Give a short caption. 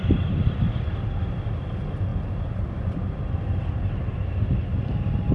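Steady wind buffeting the microphone as a low, even rumble, with no distinct events.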